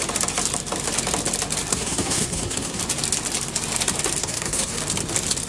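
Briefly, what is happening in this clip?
A boat engine running steadily under a constant rushing hiss of wind and water.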